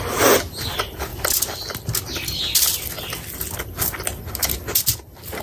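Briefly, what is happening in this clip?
Close-miked wet chewing and lip-smacking, with the sticky squelch of fingers mashing rice into oily curry: a run of irregular wet clicks and smacks.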